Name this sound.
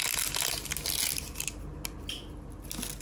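plastic wrapper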